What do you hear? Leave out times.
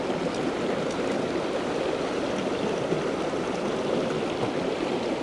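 Small rocky creek running over stones in a shallow riffle: a steady rush and gurgle of water, with a few faint light ticks over it.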